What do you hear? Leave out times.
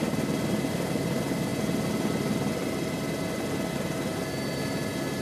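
Airbus H125 (AS350 B3e) helicopter in flight, heard from inside the cabin: the single turboshaft engine and rotor make a steady loud drone with a constant high whine, swelling gently a few times.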